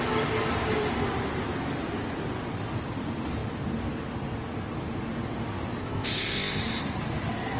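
TER Grand Est Alstom Coradia Polyvalent (Régiolis) train running along the platform, a continuous rumble of wheels and running gear with a faint motor tone. A short hiss sounds about two-thirds of the way through, and a rising whine near the end as the rear cab goes by.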